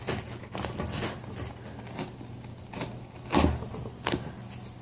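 A small cardboard mailer box sealed with duct tape being handled and picked open: faint scraping and rustling of cardboard and tape, with a sharp knock about three and a half seconds in and a lighter one shortly after.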